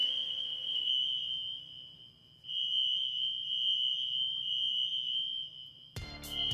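Fire alarm notification sounder giving a steady, high-pitched tone, which dips briefly about two seconds in: the alarm signal after a flame detector has tripped the system.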